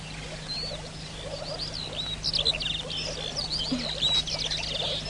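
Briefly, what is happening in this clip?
A chorus of many short, high animal calls chirping thick and fast, over a steady low hum.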